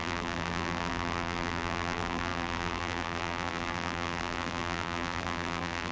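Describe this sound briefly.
Cars driving through a flooded street, their tyres churning and spraying floodwater in a steady rushing hiss, with the low engine hum of passing cars.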